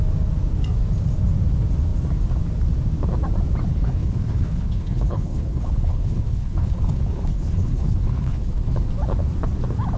The new duck pond, Reading, UK - The morning duck ritual
We recently got three lovely Khaki Campbell ducks - my favourite breed - and installed them in an enclosure with a pond and the duck house that my family bought me for my birthday. Now each morning starts with the nice ritual of opening up the duck house, cleaning their food bowl and replacing the food in it, cleaning their water dish and tidying up the straw in their duck house. While I do these simple care things for the ducks they flap and quack and make a noise, as they do not really enjoy human interference in their duck lives. I love the duck buddies already, and especially the wonderful sounds they bring into our lives. Hopefully one day soon there will also be some eggs...